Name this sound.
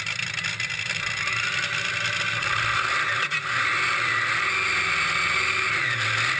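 dragster engine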